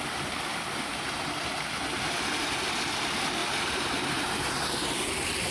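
A small woodland waterfall splashing steadily into a shallow brook: an even rush of falling water that swells slightly in the middle.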